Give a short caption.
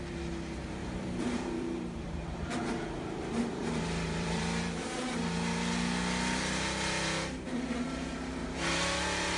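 Race car's engine heard from inside the cabin at speed on a lap. The note climbs in pitch under acceleration and drops back several times, at upshifts or where the throttle comes off for corners.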